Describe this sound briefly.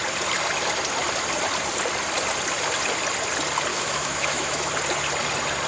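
Shallow water trickling steadily over stones in a small stream.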